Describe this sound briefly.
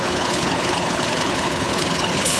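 English Electric Class 37 diesel locomotive, with its V12 engine, working under power as it approaches and passes hauling coaches: a loud, steady engine note.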